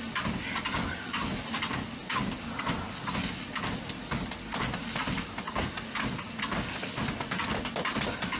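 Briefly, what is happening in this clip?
Regular footfalls on a Fitnord treadmill belt over the treadmill's steady running hum.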